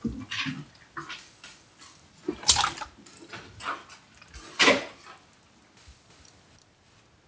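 Wet squelches, slaps and drips of slimy, tentacled raw flesh like an octopus being handled in hands and a metal roasting tray: a run of short squishy sounds, the loudest twice, about two and a half and four and a half seconds in.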